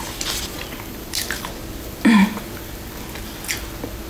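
Close-up eating sounds: a few short, crisp bites and chews of crumbly coated food torn apart by hand, the loudest a brief sound about halfway through.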